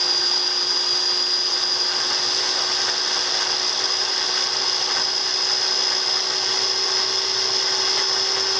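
Philips electric mini chopper running steadily, its motor giving a constant high whine as it grinds garlic and ginger into a paste.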